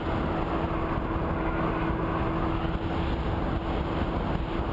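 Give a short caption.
Steady drone of the EasyStar RC plane's electric motor and propeller heard from the onboard camera, over heavy wind rush.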